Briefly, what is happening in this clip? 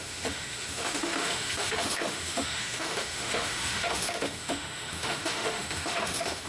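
Automatic rotary bottle-filling machine running: a dense, irregular clatter of small glass bottles knocking together as the turntable indexes and the filling heads work, with a thin steady high tone underneath.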